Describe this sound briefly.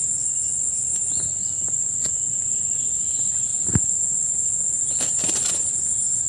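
Insects trilling steadily in a high, shrill, unbroken chorus.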